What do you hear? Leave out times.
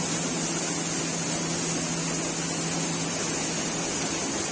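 Soybean seed-processing machinery (cleaner-grader and elevator) running steadily: a loud constant mechanical noise with a steady low hum under it.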